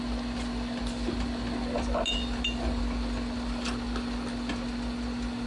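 Spice containers clinking as they are handled over a pan: one sharp clink with a brief ring a little over two seconds in, a smaller clink just after, and a few faint ticks. A low steady hum runs underneath.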